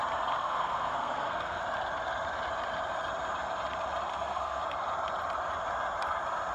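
OO gauge model train of InterCity coaches rolling along the track: a steady rumble of wheels on rail with faint ticks from the rail joints.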